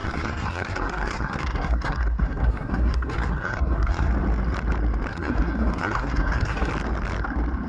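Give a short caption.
Mountain bike ridden over rocky singletrack: constant rattling and clatter of the bike over rocks, with a steady low wind rumble on the camera microphone.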